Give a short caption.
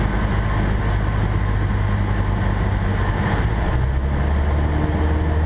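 Cessna 172N's four-cylinder Lycoming engine and propeller droning in the cabin.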